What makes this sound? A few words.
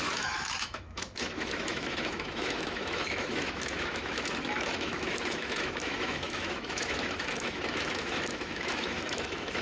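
mahjong table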